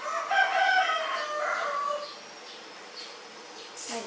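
One loud, drawn-out crowing bird call, lasting about two seconds.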